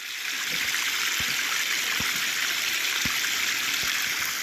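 Small brook trickling and splashing as water spills out of a pool past a log: a steady rush of running water, with a few soft low pops.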